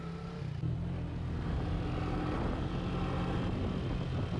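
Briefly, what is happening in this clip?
Quad bike (ATV) engine running steadily while ridden over sand, with wind noise on the microphone.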